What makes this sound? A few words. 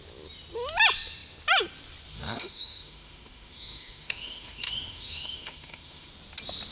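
dog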